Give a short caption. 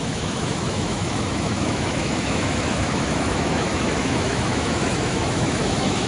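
A swollen forest river rushing over boulders in whitewater.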